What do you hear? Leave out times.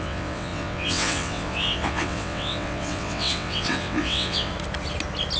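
Hands breaking apart and pulling out clods of dry, cracked mud from a hole in the ground: scattered crumbling scrapes and knocks of earth.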